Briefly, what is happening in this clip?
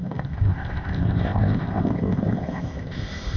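Underwater sound of a diver breathing through a scuba regulator.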